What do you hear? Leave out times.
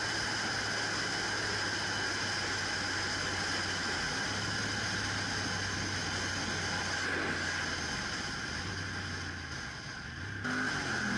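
Motorcycle engine running at road speed under steady wind rush.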